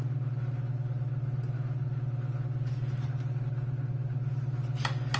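A steady low hum with a slight pulse, with two short clicks near the end.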